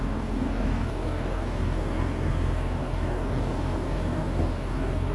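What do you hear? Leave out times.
Steady low rumble of a running engine, heard up close beside a semi-truck's wheel.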